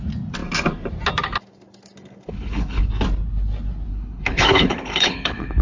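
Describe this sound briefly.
Metallic clicks, clanks and jingles from hand tools and rear brake parts of a Mazda MX-5 being handled, with several sharp knocks and short ringing clinks of metal.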